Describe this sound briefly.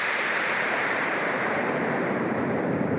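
Steady rushing water noise heard underwater, an even hiss with no rhythm or tones.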